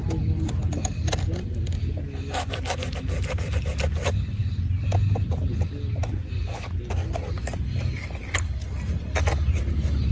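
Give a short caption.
A knife blade scraping and cutting into the husk and soft white flesh of a young green coconut: a run of short, irregular scrapes and clicks as the blade works around the opening, over a steady low rumble.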